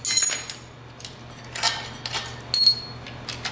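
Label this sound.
angle grinder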